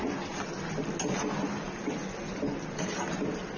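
A steel spatula scrapes and knocks against a kadhai as fried fish pieces are stirred through thick curry masala. Irregular sharp clinks come at the start, about a second in, and in a cluster near the end.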